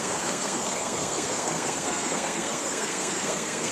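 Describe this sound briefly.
Shallow, rocky stream rushing and splashing over stones and small cascades, a steady full rush of water. A steady high-pitched hiss or whine sits above it.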